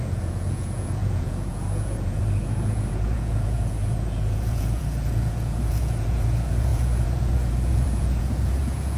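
A steady low rumble, with a faint high-pitched tone pulsing about once a second above it.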